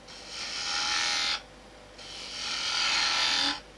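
3/8-inch high-speed-steel spindle gouge cutting a cove into wood turning on a lathe: two cuts, each about a second and a half long with a short pause between, the first stopping abruptly.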